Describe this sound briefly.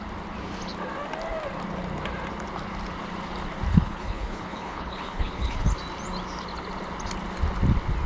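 Wind buffeting the microphone on an open boat, with water lapping against the hull.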